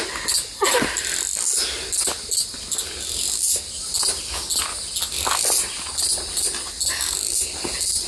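Insects chirping in short, repeated high-pitched bursts, with a few soft knocks now and then.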